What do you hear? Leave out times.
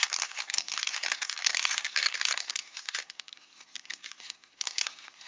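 Clear plastic cellophane sticker packet crinkling as it is handled by hand: a dense run of sharp crackles with brief lulls.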